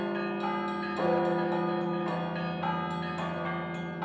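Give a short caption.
Orthodox church bells rung by hand in a belfry. A ringer pulls ropes tied to the clappers of several stationary bells of different sizes.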